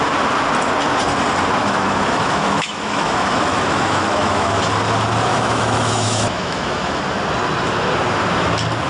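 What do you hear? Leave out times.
Street traffic: cars driving past, a steady wash of tyre and engine noise. The sound changes abruptly several times.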